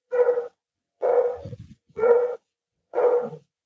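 A dog barking over and over, four steady-pitched barks about a second apart.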